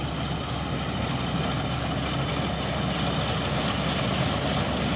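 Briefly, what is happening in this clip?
Massey Ferguson MF 186 combine harvester running while harvesting wheat.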